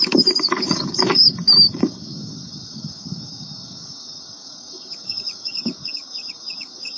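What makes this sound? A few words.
kestrel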